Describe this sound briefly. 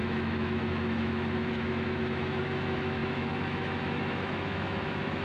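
Scania N113DRB double-decker bus's 11-litre six-cylinder diesel engine running under way, heard from inside the passenger saloon. Its note shifts as the bus changes speed.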